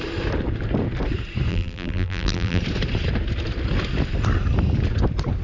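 Wind rushing over an action camera's microphone as a mountain bike descends a dirt trail, with the tyres rolling over the dirt. A few sharp clicks and knocks from the bike come through, about two and a half seconds in and twice near the end.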